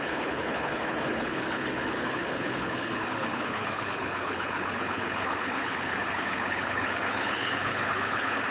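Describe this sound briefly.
Vintage Bedford tipper lorry's engine running steadily as it drives slowly past, with the engines of other vintage vehicles in the parade mixed in.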